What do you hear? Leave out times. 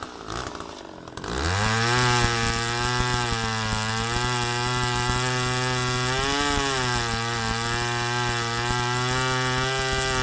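McCulloch Pro Mac 700 two-stroke chainsaw cutting into a log: the engine runs at high revs for most of the time, its pitch sagging and recovering as the chain bites into the wood.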